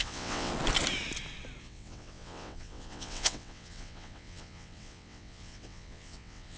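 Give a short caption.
Baitcasting reel retrieving a crankbait, its spool and gears giving a zipper-like whir.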